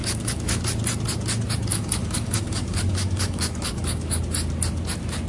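Trigger spray bottle of cleaning solution pumped rapidly, about five short hissing squirts a second, spraying a bundle of AV and power cords.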